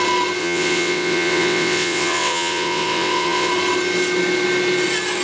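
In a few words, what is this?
bandsaw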